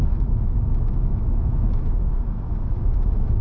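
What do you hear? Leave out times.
A car driving at a steady pace: a low, even rumble of road and engine noise, with a few faint ticks.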